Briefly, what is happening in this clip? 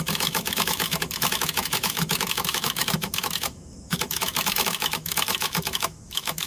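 A 1949 Adler Favorit 2 thrust-action manual typewriter being typed on quickly, in bursts of rapid keystroke clacks with short pauses between them.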